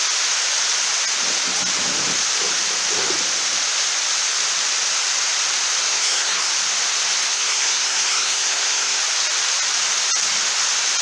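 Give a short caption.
Heavy rain falling steadily, a dense even hiss.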